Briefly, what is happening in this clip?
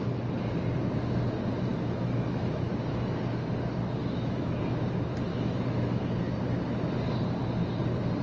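Taiwan High Speed Rail 700T train running at speed, heard inside the passenger cabin: a steady rush of running noise over a strong low hum.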